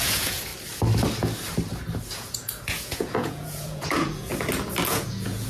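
Scattered light clicks and knocks, with a louder thump about half a second in, over a faint low hum.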